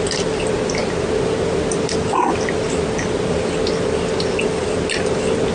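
Mother cat licking and grooming her newborn kittens: soft, scattered wet licking clicks over a steady low hum, with one brief louder sound about two seconds in.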